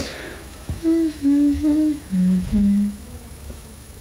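A young woman humming a short tune of five held notes, the last two lower, with a brief noise just at the start.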